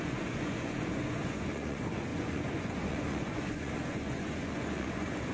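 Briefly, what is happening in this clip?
Flash floodwater rushing and churning down a street, a loud, steady rush of water.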